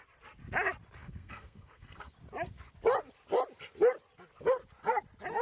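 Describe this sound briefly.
Dogs barking and yipping in quick runs of short, high calls: excited play after being let out into the yard in the morning.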